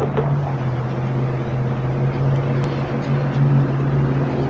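Diesel locomotive engine running with a steady low drone, its pitch held level with small swells in loudness.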